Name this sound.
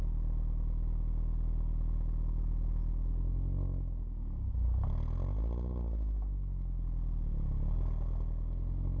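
car exhaust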